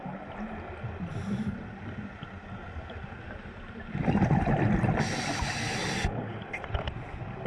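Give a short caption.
A scuba diver breathing underwater.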